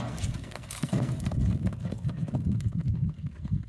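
A sharp bang, then a horse galloping on arena dirt after a calf, its hooves knocking over a low rumble; the hoofbeats fade toward the end.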